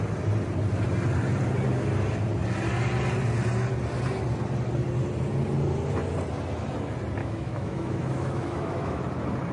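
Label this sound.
race cars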